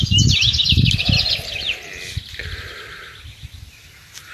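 A small bird singing a quick phrase of rapid high notes for about the first two seconds, then only faint outdoor background. Two low thumps hit the microphone about half a second and a second in.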